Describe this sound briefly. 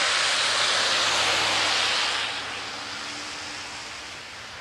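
Cars passing on a wet, slushy street.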